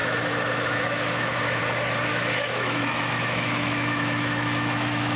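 High-power countertop blender running steadily at full speed, grinding soaked white rice into a warm yeast batter.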